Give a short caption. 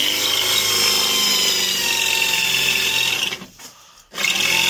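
Electric hand drill running under load as it drills out the head of a stuck steel door-hinge bolt, with a steady whine.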